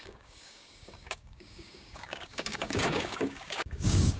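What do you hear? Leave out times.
Handling noise on a small fishing boat: rustling and scattered knocks as a blackfish is put into a plastic cooler and the angler moves about the deck.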